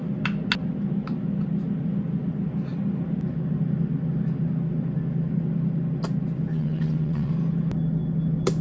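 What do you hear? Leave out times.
Small kitchen handling sounds over a steady low hum.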